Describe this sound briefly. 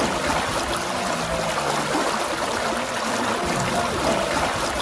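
Water gushing steadily from a fountain spout, an even rushing and splashing flow with low gurgling notes that shift in pitch.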